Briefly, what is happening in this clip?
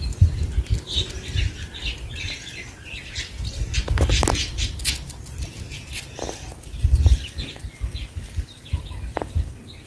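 Small birds chirping faintly and intermittently, over a low uneven rumble.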